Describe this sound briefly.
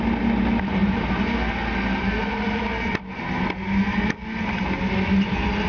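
Rallycross car engine heard from a wing-mounted onboard camera, revving and running hard in a race.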